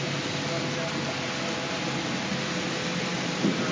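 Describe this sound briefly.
Strong wind and heavy rain of a severe thunderstorm, a steady rushing noise with no letup.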